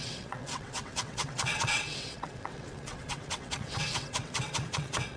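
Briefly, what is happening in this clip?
Chef's knife chopping fresh parsley on a wooden cutting board: quick, uneven knocks of the blade against the board, with a few short hissy scrapes.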